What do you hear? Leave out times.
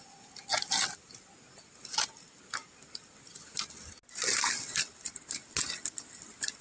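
Eggshells clicking and tapping against each other as eggs are set by hand into a shallow pit of dry soil, with soft scuffs of hands in the dirt.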